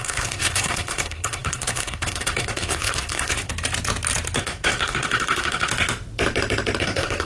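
Fast typing on a SteelSeries Apex Pro mechanical keyboard with Hall-effect (magnetic) switches: a quick, continuous clatter of keystrokes with a short break about five and a half seconds in.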